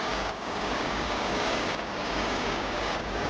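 A steady, even rushing hiss that starts suddenly out of silence just after the start and then holds with only slight dips.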